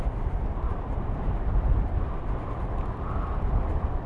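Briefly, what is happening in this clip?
Steady, deep rushing of wind over the microphone, with tyres rolling on asphalt, as a Trottibike scooter coasts downhill.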